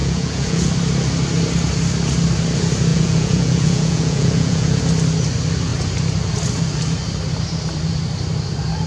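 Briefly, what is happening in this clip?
Steady outdoor background: a low rumble and hum with a steady high buzz above it, and a few faint snaps or clicks.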